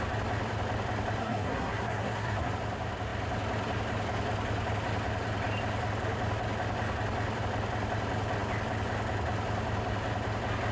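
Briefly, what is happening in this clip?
A steady mechanical drone, like an engine running at idle, unchanging throughout.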